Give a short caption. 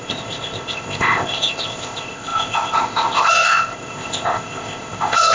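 Young chickens calling from a cage.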